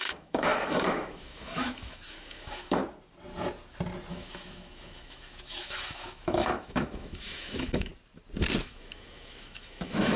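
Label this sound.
hammer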